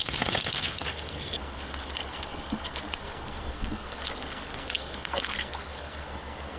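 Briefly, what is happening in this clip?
Shallow creek water trickling steadily.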